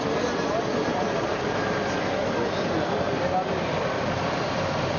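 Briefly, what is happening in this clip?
Several people talking indistinctly over the steady running of truck engines and road traffic.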